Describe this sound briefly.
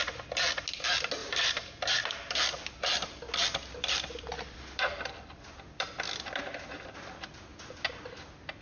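Ratchet spanner clicking in quick runs of short back-and-forth strokes as the clutch cover bolts of a Massey Ferguson 135 dual clutch are drawn down, clamping the pressure plate to the flywheel.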